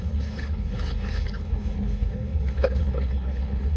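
Steady low hum of a car idling, heard from inside the cabin, with a few faint clicks and one sharper tap a little before three seconds in.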